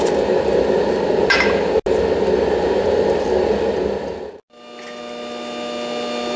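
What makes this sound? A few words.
metal shear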